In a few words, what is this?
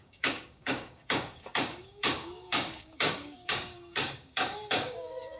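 striking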